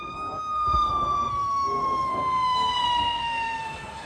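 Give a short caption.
Fire truck siren (2013 Sutphen Monarch aerial platform) winding up.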